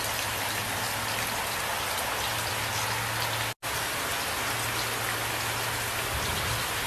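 Steady rain falling at night, with scattered close drop hits over an even hiss and a steady low hum underneath. The sound cuts out completely for a split second about three and a half seconds in.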